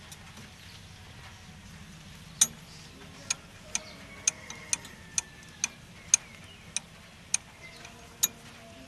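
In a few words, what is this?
wrench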